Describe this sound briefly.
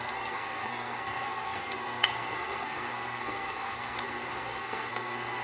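Electric stand mixer running steadily with its flat beater churning a thick batter as beaten egg whites are mixed in, a constant motor hum with a few sharp clicks now and then.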